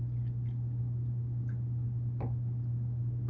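Steady low hum with a few faint clicks and taps; the cashew milk pouring into the blender cup trails off just after the start.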